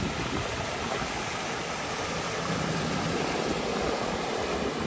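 A vehicle wading through floodwater, its engine running under a steady rush of water.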